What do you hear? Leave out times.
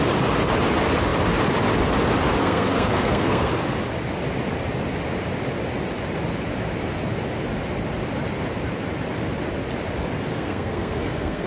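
Steady rushing of a rain-swollen creek running high with runoff.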